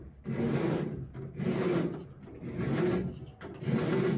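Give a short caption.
Zebra roller blind being raised by its bead chain, pulled hand over hand.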